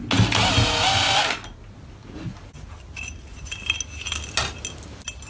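Cordless drill running for just over a second with its bit in a hole in an aluminium plate, its motor pitch shifting slightly as it goes. Afterwards a few light metallic clinks and ticks.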